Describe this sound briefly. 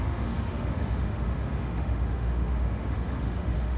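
City street ambience.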